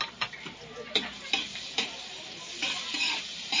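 Chopped onion and garlic sizzling in melted butter in an aluminium wok, with a metal spatula scraping and clicking against the pan at irregular strokes as they are stirred.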